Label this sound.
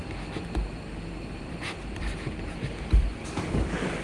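stylus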